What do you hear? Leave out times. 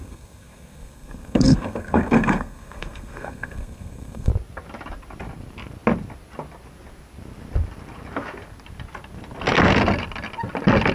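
Wooden shed door being handled.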